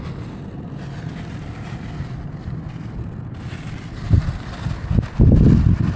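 Wind buffeting the microphone: a light steady rush at first, then heavy low rumbling gusts in the last two seconds.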